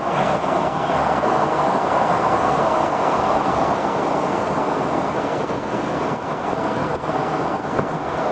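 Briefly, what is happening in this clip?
Wind rushing through the open cabin of a Ford Mustang convertible with the top down, with tyre and road noise, driving at speed.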